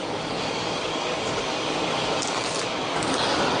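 Thin protective plastic film being peeled off the 3D printer's panels, a steady crackling rustle with a few sharp crinkles late on.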